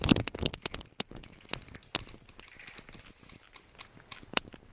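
Footsteps crunching on dry, gravelly dirt, quick and dense for about the first second, then a few scattered crunches and clicks.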